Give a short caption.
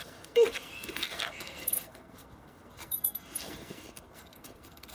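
Rottweiler making a few short, soft whines.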